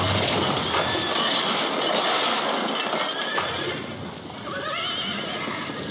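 Film-soundtrack explosion fading away, with a few sharp knocks of falling debris. About five seconds in, a horse whinnies, its call wavering up and down.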